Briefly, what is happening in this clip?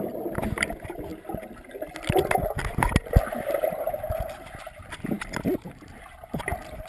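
Underwater sound through a GoPro Hero 2's waterproof housing.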